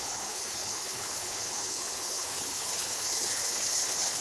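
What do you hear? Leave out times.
Model train running on its track.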